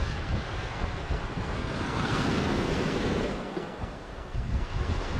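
Small sea waves breaking and washing up a cobble shore, with a swell of surf hiss about two seconds in. Wind buffets the microphone with a low rumble throughout.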